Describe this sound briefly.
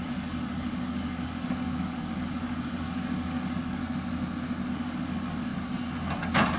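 Hyundai 220 crawler excavator's diesel engine running steadily as it digs into a hillside.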